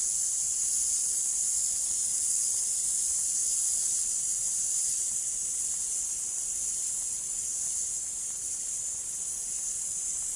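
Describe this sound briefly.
Pneumatic hopper spray gun spraying acrylic plaster onto a wall: a steady, high-pitched hiss of compressed air blowing the plaster out of the nozzle.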